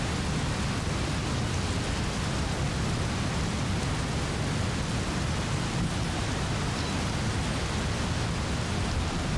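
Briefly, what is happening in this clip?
Heavy rain falling steadily: a dense, even hiss with a strong low rumble beneath it.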